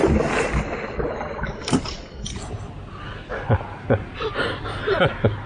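A small wooden canoe being knocked and bumped as a fishing rod and gear are handled in it. It gives a few separate, irregular knocks, the loudest about five seconds in.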